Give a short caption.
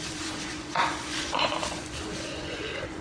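Sharp clinks against a stainless steel bowl as cantaloupe seeds and scraps are knocked into it.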